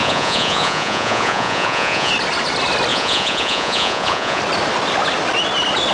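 Rushing mountain stream with small birds chirping repeatedly over the steady sound of the water.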